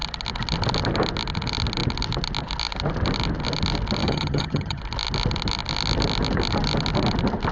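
Riding noise of an electric bike at speed: wind rushing over the microphone, with a constant irregular clatter of small rattles and knocks.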